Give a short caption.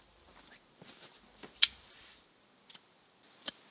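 A folding knife cutting into a green linden stick.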